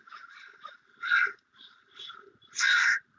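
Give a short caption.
A large winter roost of American crows (the West Coast birds formerly called Northwestern crows) cawing.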